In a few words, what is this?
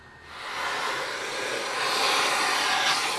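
vacuum cleaner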